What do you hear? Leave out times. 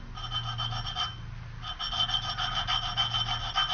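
Small hand file rasping across brass brazed onto the teeth of a cast-iron gear: two runs of quick strokes, the gear ringing with a steady high tone while the file works. The file catching on the cast iron of the tooth is the sign that enough brass has been taken out. A steady low hum runs underneath.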